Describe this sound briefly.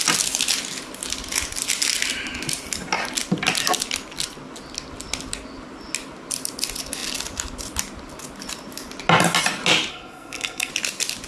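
Plastic packaging of a cup of instant noodles, with its seasoning sachets, crinkling and tearing as it is handled.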